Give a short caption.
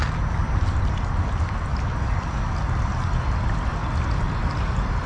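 Steady rushing outdoor noise with a strong, uneven low rumble, and a faint tap now and then.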